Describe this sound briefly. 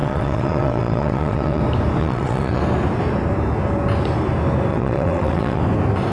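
Steady background noise: a low rumble and hiss with a faint, slightly wavering hum, unchanging throughout.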